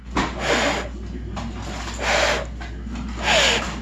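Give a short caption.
Several short puffs of breath blown onto freshly painted fingernails to dry the polish.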